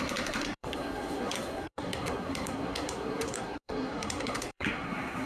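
Plastic keycaps and switches of a mechanical keyboard clacking in short, irregular clusters of keystrokes. The clusters are broken by several brief dead-silent gaps.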